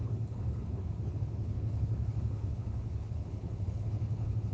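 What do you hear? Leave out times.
Steady low engine rumble running without change.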